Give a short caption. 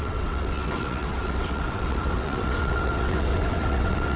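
Class 158 and Class 153 diesel multiple units pulling away under power.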